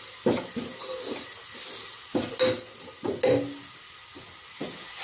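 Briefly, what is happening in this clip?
Wooden spoon stirring and scraping roti crumbs roasting in ghee in a nonstick pot, with several knocks against the pan.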